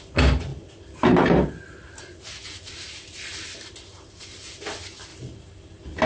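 Air stapler parts being handled and set down on a wooden workbench: a knock about half a second in, two more close together a second later, and another near the end.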